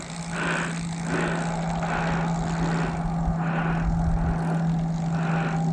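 Spinning reel being cranked to retrieve a topwater lure, a soft rhythmic whirr about one and a half turns a second, over a steady low engine-like hum.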